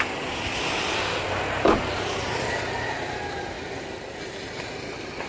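Steady outdoor background noise with no clear single source, broken by one short knock about one and a half seconds in.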